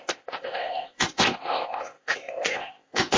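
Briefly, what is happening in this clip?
Fingerboard rolling and scraping across a table under the rider's fingers, with about eight sharp clacks as the little board is popped into jumps and lands again.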